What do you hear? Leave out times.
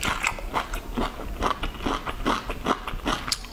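A woman biting and chewing grilled skewered food: sausage, mushrooms, vegetables and meat pulled off bamboo skewers. Many quick, close-set clicks of chewing and biting go on without pause.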